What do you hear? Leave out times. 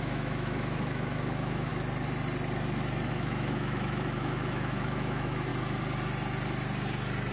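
Kohler gasoline engine of a Clarke model 50 portable bandsaw mill running steadily.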